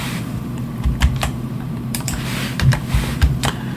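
Several faint, scattered clicks of computer keys over a low steady hum.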